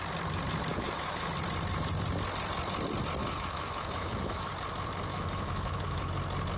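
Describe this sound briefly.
Navistar International T444E 7.3-litre V8 turbo diesel idling steadily.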